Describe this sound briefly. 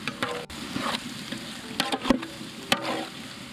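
A metal ladle stirring chopped tomatoes into a frying onion masala in a large metal pot: irregular scrapes and knocks of the ladle against the pot over a steady sizzle of frying oil.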